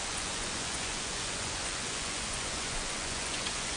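Steady hiss of a microphone's background noise, with a faint click about three seconds in.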